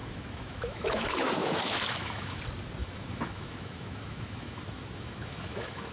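A brief splash of water, rising and fading over about a second, starting about half a second in.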